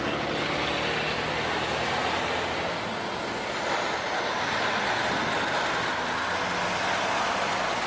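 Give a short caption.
Vintage Brockway semi tractors driving past one after another, their diesel engines running under way with heavy tyres on the pavement, the sound continuous and steady in level.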